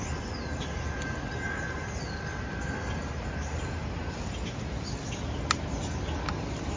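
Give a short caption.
Outdoor ambience: birds chirping over a steady low rumble.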